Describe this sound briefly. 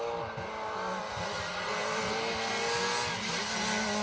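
Racing car engines in a slalom, one car after another, revving up and dropping back as they accelerate, brake and change gear between the cones.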